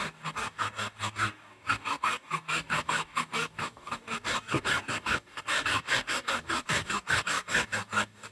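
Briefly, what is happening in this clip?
Hacksaw cutting through a bamboo pole, quick back-and-forth rasping strokes in several runs with short pauses between them.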